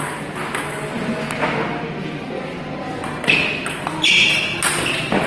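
Sports shoes squeaking on an indoor court floor: several short, high squeaks in the second half, after a few sharp hits, with the echo of a large hall.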